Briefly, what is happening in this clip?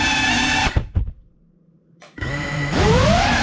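Small FPV drone's electric motors and propellers whining steadily.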